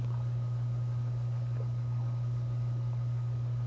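A steady low hum runs throughout, with a few faint soft sips from a mug of milk.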